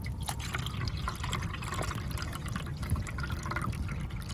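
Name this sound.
water pouring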